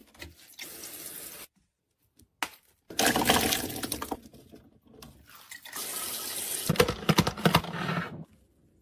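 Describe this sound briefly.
A string of short clips of kitchen sounds, each broken off by a brief silence: water running from a kitchen tap and splashing in the sink, and fruit being swished in a bowl of water, among other items being handled.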